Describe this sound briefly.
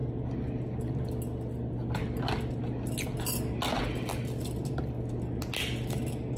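Crab legs being cracked and picked apart by gloved hands over crinkling aluminium foil, with metal bangle bracelets jangling and clinking.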